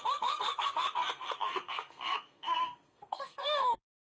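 A baby laughing in a rapid run of high giggles, about six a second, then a few separate laughs before the sound cuts off suddenly near the end.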